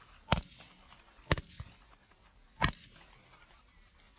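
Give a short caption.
Several shotguns firing at decoying geese.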